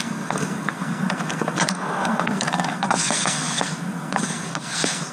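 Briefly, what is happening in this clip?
Rubber hockey pucks being dropped, set down and pushed around on a plastic shooting pad, with a hockey stick tapping among them: a long, irregular run of sharp clacks and knocks.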